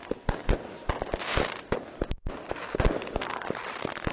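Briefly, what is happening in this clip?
Aerial fireworks going off in a dense, unbroken barrage.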